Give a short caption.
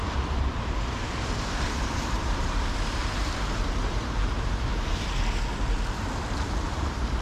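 City street traffic on rain-wet roads: cars passing with tyre hiss that swells several times over a steady low rumble.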